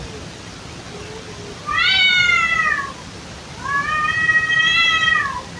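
Domestic cat courtship yowls: two long, drawn-out wailing meows. The first, about one and a half seconds in, rises and then falls; the second, a second later, is longer, held level and then falling.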